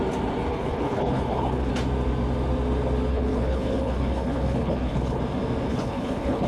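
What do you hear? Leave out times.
Yokohama Municipal Subway 3000A train with Mitsubishi GTO-VVVF inverter running: the traction motor tone rises slowly in pitch as the train gathers speed. Under it is a steady rumble of wheels on the track, with a few scattered clicks.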